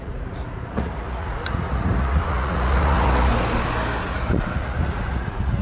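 A car passing on the street: its tyre and engine noise swells to a peak about halfway through and then fades, over a steady low rumble of traffic.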